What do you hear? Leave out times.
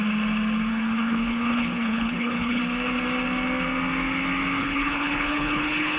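Motorcycle engine at track speed heard from an onboard camera, with the rush of wind over the bike.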